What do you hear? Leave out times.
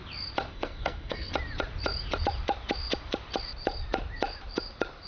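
Cleaver chopping jackfruit bulbs finely on a wooden log chopping block.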